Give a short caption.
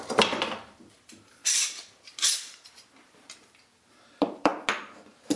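Steel bar clamp being set across a glued plywood joint and tightened: scattered metallic clanks and clicks from the bar and sliding jaw, with lighter handling knocks between.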